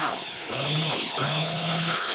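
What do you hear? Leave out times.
Small two-stroke nitro R/C engine running at high revs on a rich break-in mixture.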